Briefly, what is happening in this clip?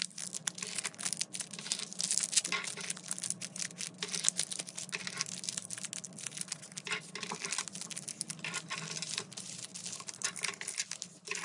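Crinkling and rustling of individually wrapped caramels in plastic wrappers as they are lifted out of a small metal tin and set down on a table.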